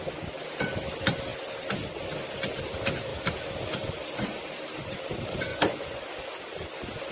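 Salmon and salmon skin sizzling on a hot grill, with scattered sharp clicks and pops through the steady sizzle; the oily skin pushed into the flame is frying.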